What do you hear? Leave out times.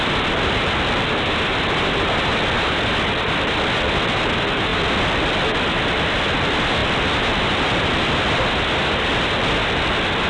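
Loud, unchanging static-like hiss with no breaks or distinct events.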